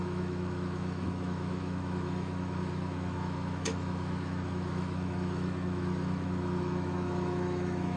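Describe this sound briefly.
Corley circle sawmill running steadily under engine power.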